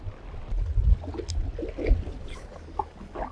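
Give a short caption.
Small waves washing and trickling over shoreline rocks.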